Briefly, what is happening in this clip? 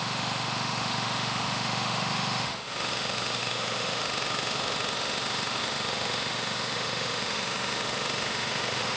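A motor running steadily: an unbroken drone at a fixed pitch.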